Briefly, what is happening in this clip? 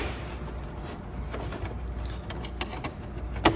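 Hex key and bolts clicking and tapping against the wheel-well panel as the fasteners are turned back in by hand.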